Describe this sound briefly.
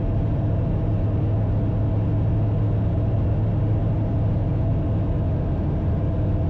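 Light aircraft's engine and propeller running steadily in level cruise, a constant drone with air rush, heard inside the closed cockpit.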